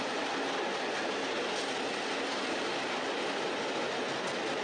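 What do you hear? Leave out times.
A train passing close by at speed through a station: a loud, steady rush of wheels on rail.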